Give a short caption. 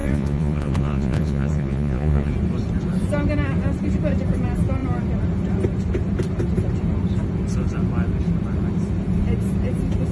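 Steady low rumble of airliner cabin noise, with faint, unintelligible voices of crew and passengers over it.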